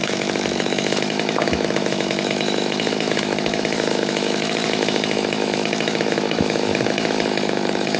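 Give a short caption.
Chainsaw engine running steadily.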